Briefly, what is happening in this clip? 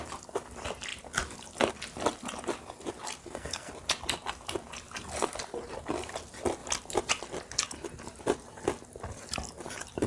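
Two people eating rice and fried brinjal by hand: close-up chewing and mouth sounds, a dense, irregular stream of sharp clicks and smacks.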